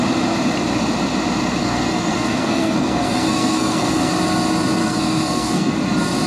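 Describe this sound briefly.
JCB 3DX backhoe loader's diesel engine running steadily under digging load.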